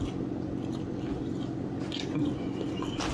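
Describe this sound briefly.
A person chewing bone-in chicken wings, heard as scattered short wet smacks and clicks over a faint steady hum.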